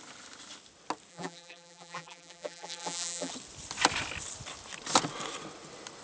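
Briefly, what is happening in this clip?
Handling noise carried through an RC glider's fuselage, heard from the onboard camera.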